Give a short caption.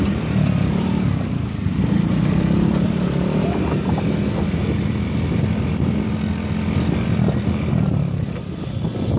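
Small motorcycle engine running while driving on a dirt track.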